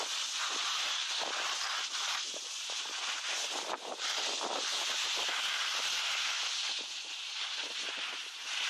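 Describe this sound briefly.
Skis sliding and scraping over a hard-packed snow track, a continuous rough hiss full of crackling chatter.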